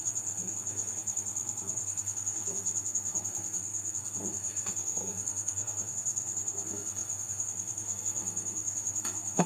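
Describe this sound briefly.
Silicone spatula folding flour into egg batter in a ceramic bowl.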